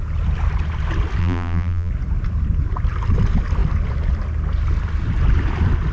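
Wind rumbling and buffeting on the microphone, unevenly, over a steady wash of the sea.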